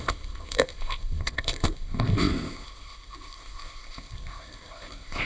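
Seawater sloshing and splashing around a camera held at the surface beside a dive boat's hull, with sharp clicks and knocks. A heavier, muffled gurgling surge comes about one and a half seconds in and again shortly before the end.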